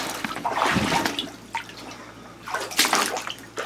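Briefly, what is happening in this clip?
A person crawling through a wet crawlspace.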